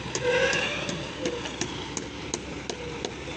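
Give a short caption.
Construction-site din: scattered sharp knocks of hand tools striking wood and earth over a steady machinery drone.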